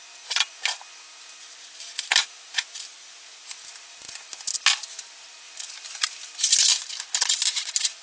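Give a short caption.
Scattered sharp clicks and snaps of hand tools working a wire: a self-adjusting wire stripper stripping the insulation, and crimping pliers crimping an insulated Faston terminal onto the wire.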